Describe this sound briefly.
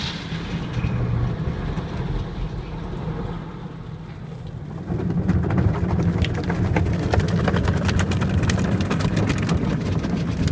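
Automatic car wash heard from inside the car: rotating brushes and water spray beating on the windshield and body over the low hum of the wash machinery.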